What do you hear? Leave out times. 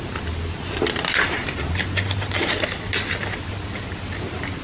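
Pages of a spiral-bound paper calendar rustling as they are turned by hand, with a few sharp paper flicks.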